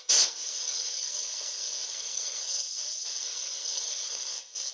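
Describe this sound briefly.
Spirit box sweeping through radio static: a steady loud hiss.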